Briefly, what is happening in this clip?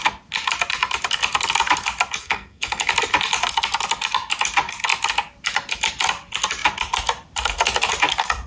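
Fast typing on a typewriter-style mechanical keyboard with round retro keycaps: rapid runs of key clicks and clacks, broken by short pauses.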